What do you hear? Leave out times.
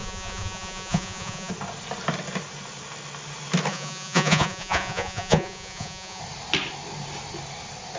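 Drip coffee maker brewing, with a steady hiss of steam, while scattered sharp knocks and clicks come from its lid being prodded with a long rod.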